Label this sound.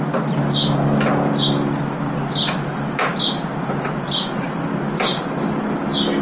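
bird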